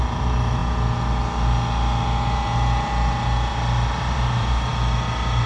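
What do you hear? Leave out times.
Seiko SLH-2B 7-class walking-foot industrial sewing machine running steadily, stitching through layers of heavy webbing, with an even low rhythmic pulse from the needle stroke over the motor's steady hum.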